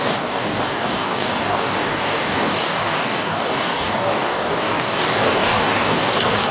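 Outdoor ambience: a steady hiss with faint high chirps repeating about once a second, and two sharp clicks near the end.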